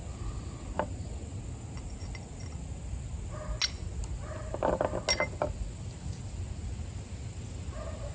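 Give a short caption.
Flint and steel being struck to throw sparks onto charred punk wood: a light click.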